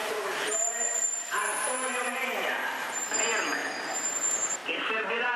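Talk mixed with road traffic on a wet street as a city bus passes close by. Several thin, high whistling tones sound together for about four seconds, starting about half a second in.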